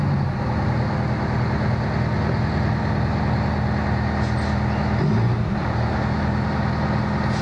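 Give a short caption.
Fire engine's motor running steadily as the pumper rolls slowly up alongside the hydrant.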